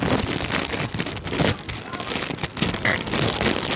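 A clear plastic bag being crinkled and crumpled by hand right up against a clip-on lapel microphone: an uneven crackling with a few louder crunches.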